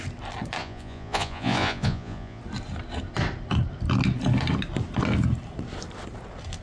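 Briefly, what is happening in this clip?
German shepherd puppy gnawing a moose antler: irregular scraping and clicking of teeth on the antler.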